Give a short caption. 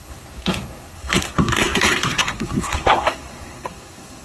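A flexible plastic craft mat being handled and lifted off a tabletop.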